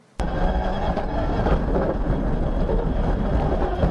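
Loud, steady rumble of a moving vehicle, engine and road noise, starting abruptly about half a second in, with a few sharp knocks near the end.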